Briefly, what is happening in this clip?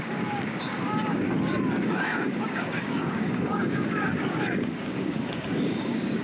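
Wind buffeting the microphone in a steady low rumble, with distant voices shouting across the field in two short spells.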